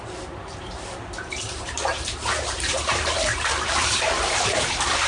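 Water in a bathtub sloshing and splashing around a dog, starting about two seconds in and growing louder in uneven bursts toward the end, over a faint steady low hum.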